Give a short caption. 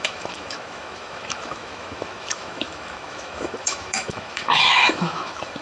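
Close-up mouth sounds of a person eating: wet chewing and lip-smacking with many small clicks.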